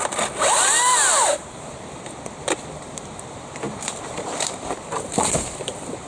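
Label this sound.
chainsaw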